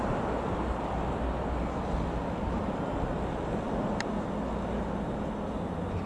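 Piper PA-28-180 Cherokee's four-cylinder Lycoming piston engine droning steadily as the light aircraft flies over, its hum coming through more clearly in the second half. A brief high chirp about three and a half seconds in.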